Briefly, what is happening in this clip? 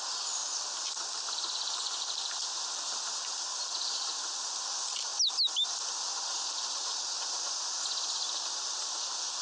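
Steady outdoor background hiss with faint, scattered chirps of small birds.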